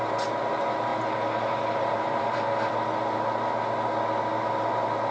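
HO scale model diesel locomotive moving a cut of cars slowly, with a steady engine-like hum, and a light click about half a second in.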